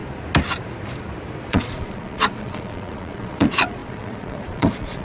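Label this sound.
hammer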